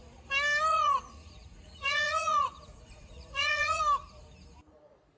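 Indian peafowl calling: three loud calls about a second and a half apart, each about half a second long and rising then falling in pitch. The sound cuts off abruptly about a second after the last call.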